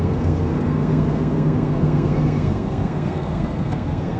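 Car engine and road noise heard from inside the cabin while driving, a steady low hum that fades back about three seconds in as the overall level eases slightly.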